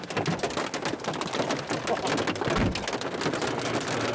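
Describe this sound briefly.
Hail and rain pelting a car's roof and windows: a dense, continuous rattle of sharp impacts.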